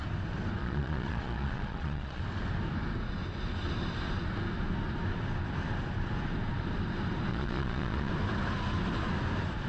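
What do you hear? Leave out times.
Wind rushing over a body-mounted action camera's microphone while a snowboard slides and scrapes steadily down packed snow.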